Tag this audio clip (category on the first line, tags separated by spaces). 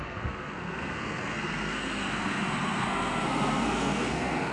Soundscapes > Urban
city car tyres driving